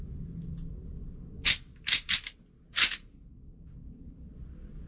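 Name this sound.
rattling call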